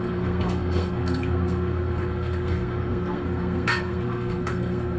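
Steady electric hum, most likely the wall fan's motor, with scattered soft clicks and wet squishing sounds of people eating with their hands from plates; a sharper click about four seconds in.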